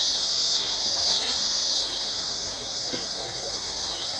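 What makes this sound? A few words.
insects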